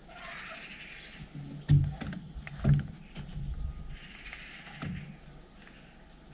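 Plastic rainwater downpipe being handled and pushed into its diverter fitting: a few sharp plastic knocks, the loudest about one and a half and two and a half seconds in, with rough hissy noise between them.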